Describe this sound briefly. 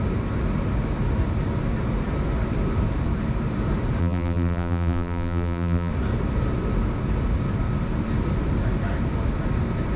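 Steady cabin noise inside an Airbus A321neo on the ground before takeoff: the engines at idle and the cabin air running evenly, with a faint steady whine.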